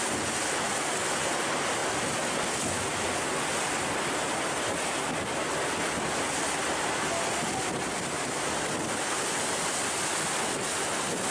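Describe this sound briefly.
Steady wind buffeting the microphone on a moving harbour ferry, mixed with the rush of water along the hull: a continuous, even noise with no breaks.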